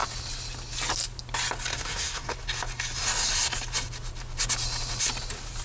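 Paper and heavy cardstock of a handmade journal rustling, scraping and crackling under the fingers as pages are handled and a journaling card is moved in its pocket, with irregular small clicks and taps.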